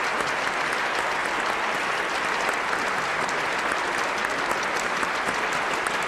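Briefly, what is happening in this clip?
Audience applauding steadily, a dense, even clapping of many hands that holds level without letting up.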